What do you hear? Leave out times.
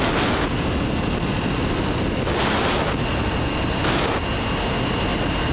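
Kawasaki 400 motorcycle at road speed: its engine running steadily under a loud rush of wind on the camera microphone.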